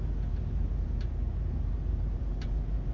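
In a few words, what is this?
ambient noise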